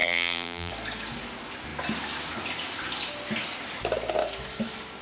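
Salted water boiling in a stainless steel pot, a steady bubbling hiss with small crackles, slightly louder for a moment at the start.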